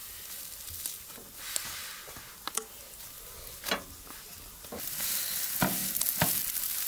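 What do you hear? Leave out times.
Flatbread dough sizzling on a hot griddle over a charcoal grill, with scattered soft pats and taps as hands press the round flat.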